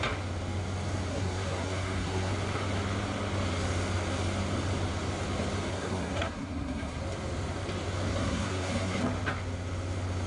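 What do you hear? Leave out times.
Komatsu PC200 hydraulic excavator's diesel engine running steadily while it digs dirt.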